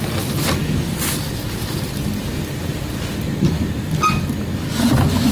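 Hands rummaging through a drawer of plastic bags and cloth, with light rustling, a sharp click with a brief ring about four seconds in and a heavier knock about a second later. A steady low hum runs underneath.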